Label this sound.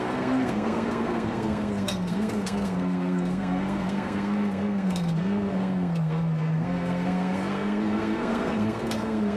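rally car engine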